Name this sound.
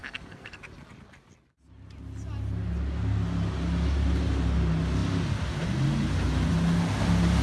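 jet boat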